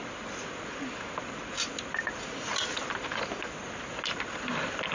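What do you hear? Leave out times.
High, steady insect chirring in the background, with scattered light clicks and knocks and a couple of brief rustles from hands working with cooking utensils and food.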